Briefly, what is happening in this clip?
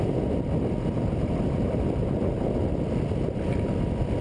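Rotax 503 two-cylinder two-stroke engine of an ultralight trike running steadily in flight, a loud continuous drone whose pitch drifts slightly up and down a few times.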